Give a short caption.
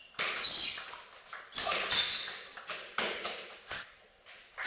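Table tennis rallies: the celluloid ball clicking in quick succession off the table and the players' rubber-covered bats, each hit a short sharp ping.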